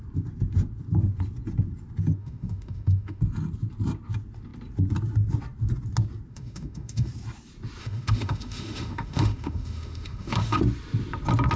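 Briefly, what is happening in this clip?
Irregular knocks, taps and rubbing as hands work stainless-steel hose clamps onto a flexible sanitation hose at a holding-tank fitting, with dull thuds mixed in among sharper clicks.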